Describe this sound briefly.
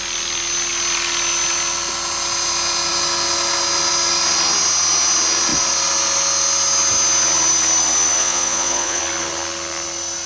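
T-REX HK450 electric RC helicopter with a Turnigy 2836 brushless motor, hovering: a steady high-pitched motor whine with rotor buzz.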